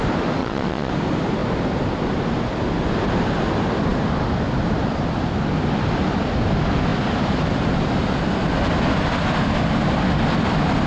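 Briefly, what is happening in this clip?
Ocean surf breaking on the shore, a steady wash of noise, with wind buffeting the microphone.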